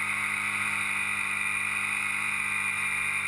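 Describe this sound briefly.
Onboard sound of a motorcycle riding along: the engine holds a steady note under wind and road rush.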